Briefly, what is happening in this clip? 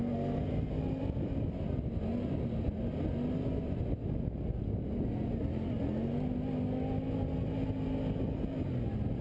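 ATV engine under way on a dirt trail, heard from a camera mounted on the quad itself.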